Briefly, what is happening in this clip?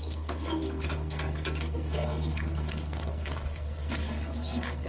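Logs knocking and rope rustling as firewood is stacked and tied down on an ATV trailer, over a steady low engine idle.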